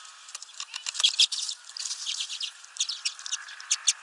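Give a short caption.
Small birds, a great tit among them, pecking seed on a window-ledge feeder.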